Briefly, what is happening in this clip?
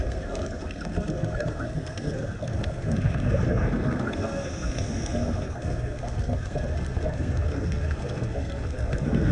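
Underwater sound through a GoPro's waterproof housing.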